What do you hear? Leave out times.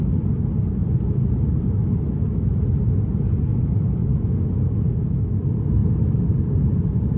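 Steady low rumble of an Airbus A350 passenger cabin in flight, from its Rolls-Royce Trent XWB jet engines and the air rushing past the fuselage, with the aircraft climbing through about 19,000 ft.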